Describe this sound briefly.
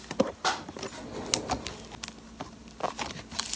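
Fluffy black slime being pressed and kneaded by fingertips, giving many small irregular clicks and pops.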